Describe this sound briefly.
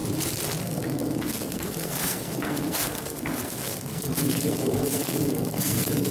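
Footsteps crunching through dry pine needles and leaf litter at a walking pace, an uneven run of crackles with a low rumble underneath.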